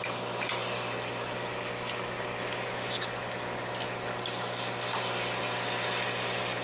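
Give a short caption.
Thin fish strips sizzling softly in hot vegetable oil in a skillet.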